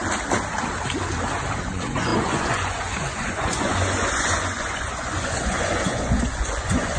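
An African elephant splashing and sloshing water as it bathes and rolls in a pool, heard as a steady wash of water noise with small splashes.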